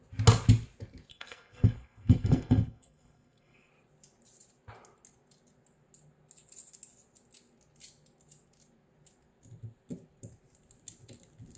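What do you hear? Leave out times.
Small clicks and knocks of a stepper motor and 3D-printed plastic motor bracket being handled and screwed together with a small screwdriver.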